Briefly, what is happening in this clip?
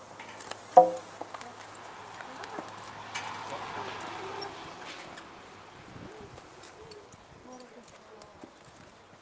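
A ridden horse walking on a dirt arena: scattered hoof steps and tack sounds.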